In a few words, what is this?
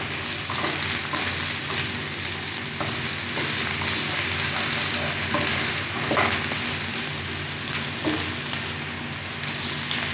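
frying vegetables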